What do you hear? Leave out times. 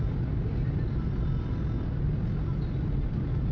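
Steady road and engine noise heard from inside a car cruising at highway speed, a constant low rumble with no change in pace.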